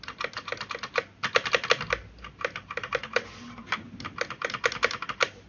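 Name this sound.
keyboard spacebar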